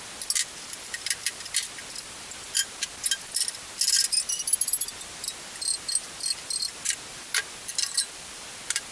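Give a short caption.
Scattered light clicks and ticks from hands handling a scroll saw blade and its clamp on the saw's aluminium table.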